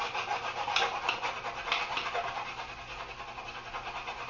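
Wax stick crayon scratching across paper in quick, even back-and-forth colouring strokes.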